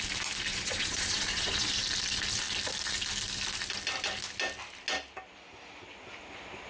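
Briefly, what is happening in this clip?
Cherry tomatoes sizzling and crackling in hot oil in a frying pan, with small knocks of a wooden spatula moving them.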